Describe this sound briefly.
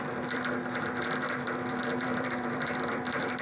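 Metal lathe turning a 303 stainless steel bar at about 180 RPM while a 3/4-inch reamer fed from the tailstock cuts into its bore.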